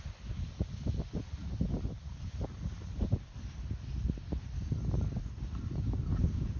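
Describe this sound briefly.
Snow hissing and crunching under a person glissading seated down a slope of soft, rotten spring snow, with a heavy rumble on the microphone.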